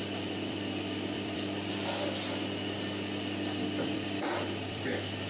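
Steady low hum, with a sharp knock of cookware being handled at a gas hob about four and a half seconds in and a lighter knock half a second later.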